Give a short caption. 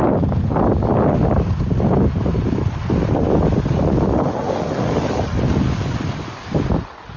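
Wind rushing over a phone's microphone while skiing downhill, mixed with the sound of skis sliding on snow.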